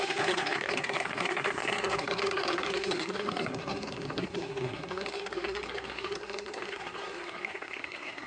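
Small motor of an RC model boat running at a steady speed, a fixed hum with a fast buzz over it, growing steadily fainter.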